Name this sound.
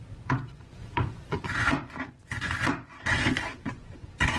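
kitchen sounds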